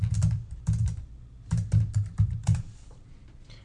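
Computer keyboard being typed on: quick keystrokes in irregular bursts, thinning out over the last second.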